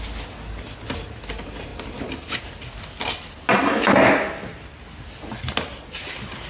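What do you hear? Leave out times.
Hand work on a dismantled scooter engine's transmission side on a wooden workbench. A loud knock.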